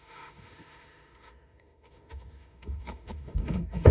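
A knife blade scraping along a peeled log, scoring the notch line so the wood fibres don't split out when the notch is cut. From about halfway through, dull low thumps join the scraping, the loudest just before the end.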